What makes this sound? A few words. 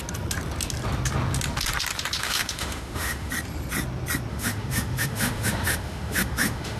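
spray can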